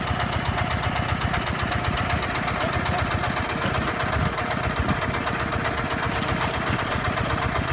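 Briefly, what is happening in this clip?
Kubota RT140 single-cylinder diesel engine of a two-wheel walking tractor running steadily.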